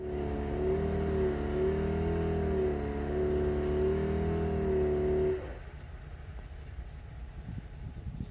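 Jeep Patriot's four-cylinder engine revved high and held with a steady whine while the tires spin in hard-packed snow. It drops back about halfway through, then revs up again near the end.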